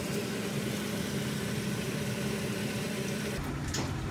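A steady mechanical hum with a low tone under a hiss. Near the end the tone stops, a low rumble comes in, and there are a few light clicks.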